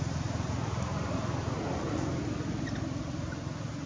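Low, steady engine hum from a distant motor vehicle, slowly fading, over a general outdoor noise bed.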